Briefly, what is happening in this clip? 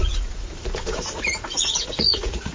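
Work noises from gluing laminate with a roller and water-based contact cement: scattered light clicks and squeaky, sticky scraping.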